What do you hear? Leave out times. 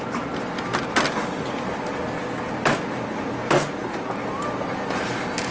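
A Gateway laptop's case being handled and turned over on a desk during disassembly.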